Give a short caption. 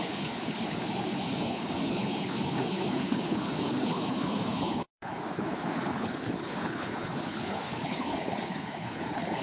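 Large ocean swell breaking and washing up the beach: a steady rush of surf.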